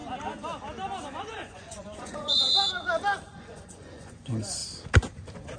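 Players shouting across a five-a-side football pitch, then near the end two sharp thuds, under a second apart, of the ball being kicked.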